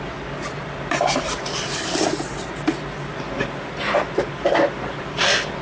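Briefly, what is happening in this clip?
Trading card boxes and packaging handled on a tabletop: scattered sharp clicks and taps with a brief rustle.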